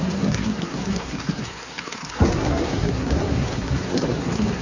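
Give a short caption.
Heavy rain falling steadily with thunder.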